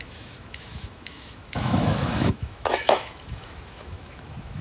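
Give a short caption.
Aerosol spray-paint can hissing in a series of short bursts.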